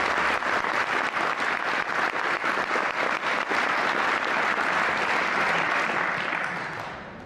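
Audience applauding, a dense patter of many hands clapping, fading away over the last two seconds.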